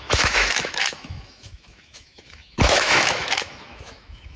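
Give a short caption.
A .22 LR Henry H001 lever-action rifle firing shot after shot, each a sharp crack, with the lever cycled between shots.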